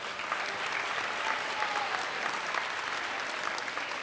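Audience applauding loudly: many people clapping at once in a dense, steady patter.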